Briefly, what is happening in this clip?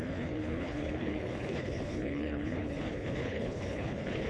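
2020 KTM 250 four-stroke single-cylinder motocross bike under way. The engine's pitch rises and falls over and over as the throttle is opened and rolled off and gears are shifted. It is heard from a helmet-mounted camera.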